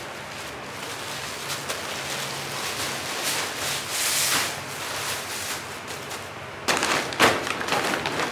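Brown kraft paper packing filler crinkling and crackling as it is handled, rolled up and crumpled by hand, in irregular bursts that are loudest near the end.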